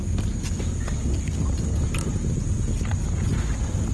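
Open wood fire burning under a clay cooking pot: a faint low rumble with scattered small crackles and clicks, one sharper crackle about two seconds in.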